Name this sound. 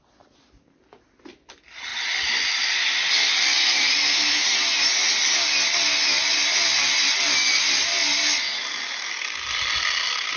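angle grinder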